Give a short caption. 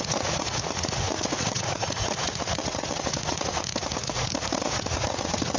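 Aerial fireworks bursting in a dense, unbroken crackle of many rapid small pops and bangs.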